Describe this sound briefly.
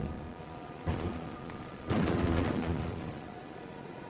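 Large blocks of ice being knocked and slid over the slatted metal floor of a refrigerated container.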